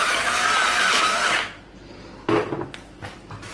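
Electric pepper mill grinding pepper steadily, stopping abruptly a little under one and a half seconds in. A few light clicks and knocks follow, the loudest about two seconds in.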